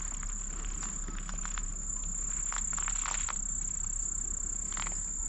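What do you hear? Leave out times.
Insect chorus at dusk: a steady, high-pitched trill, with a few faint ticks scattered through it.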